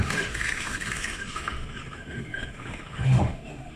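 Water splashing in a stainless-steel kitchen sink as a hand scrubs dishes with a sponge in the washing-up water, fading out after about two and a half seconds.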